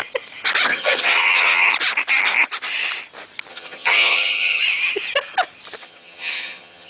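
Nine-week-old Smooth Fox Terrier puppy whining in two long, high-pitched stretches as she tugs at a camera lens cap in her mouth. Sharp clicks and knocks come between them, from the plastic cap being chewed and jostled.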